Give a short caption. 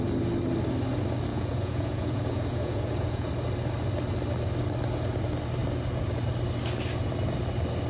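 Coconut-milk curry of snake gourd and potato bubbling at a simmer in a pot under a glass lid, faint and steady, with a low hum underneath.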